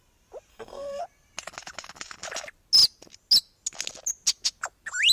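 Lyrebird singing at very close range: a varied run of calls and dense rattling notes. About halfway through come two very loud, sharp high notes, and near the end a whistle that sweeps up and then down.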